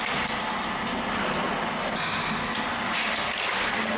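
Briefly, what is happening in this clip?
Wet fresh cheese curd and whey scooped from a steel vat with a plastic bowl and tipped into perforated metal moulds: splashing, sloshing and dripping, with small clatters of the bowl against the moulds.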